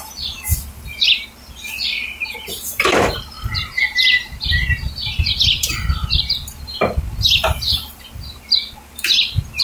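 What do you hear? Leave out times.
Songbirds chirping and twittering throughout, with bouts of low wind rumble on the microphone. A couple of sharp knocks cut through.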